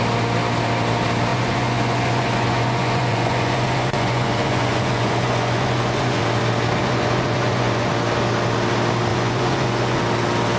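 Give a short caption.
Single-engine Cessna's engine and propeller running steadily in flight, a constant drone heard inside the cabin.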